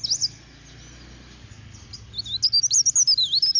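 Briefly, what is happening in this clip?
Cikrak daun songbird singing.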